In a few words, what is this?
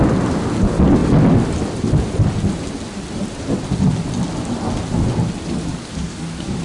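thunderstorm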